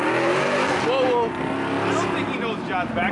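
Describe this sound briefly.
Jeep Gladiator pickup's engine idling steadily.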